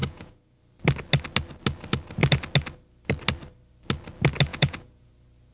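Rapid typing keystrokes in irregular bursts, stopping about five seconds in and leaving only a faint steady hum.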